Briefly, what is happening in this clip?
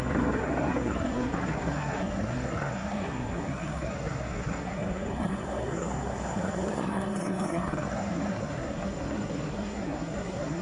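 News helicopter flying overhead: a steady drone of rotor and engine.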